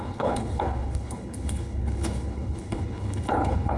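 A metal fork mashing peeled overripe bananas in a plate, its tines clicking and scraping against the plate: three sharp clicks in the first second, softer scraping, then another sharp click near the end.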